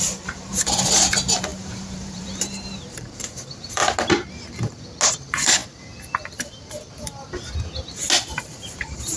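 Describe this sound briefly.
A sheet of paper being folded and creased by hand on a wooden table: scattered soft rustles and short clicks of the paper.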